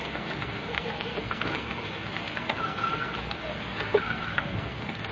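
Heavy rain pouring down steadily, with scattered sharp ticks of drops striking hard surfaces.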